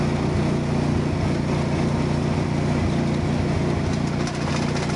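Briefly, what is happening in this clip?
A machine running steadily with an even drone.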